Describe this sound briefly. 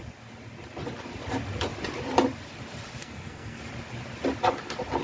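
Handling noise of hands working on the wiring inside a washing machine's plastic housing.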